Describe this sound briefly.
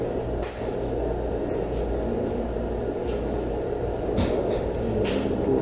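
Sharp clicks of golf clubs striking balls in neighbouring bays of a driving range, about eight at irregular intervals, over a steady hum.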